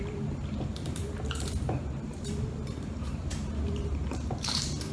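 Balut eggshell being cracked and picked off by fingers: scattered small crackles and clicks, the sharpest one near the end, over a low steady hum.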